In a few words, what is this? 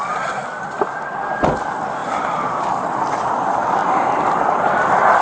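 traffic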